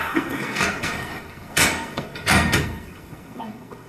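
Two sharp knocks a little under a second apart, amid low murmuring voices and small bumps of people moving about a room.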